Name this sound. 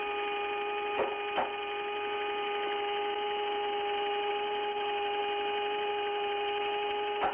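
radio hum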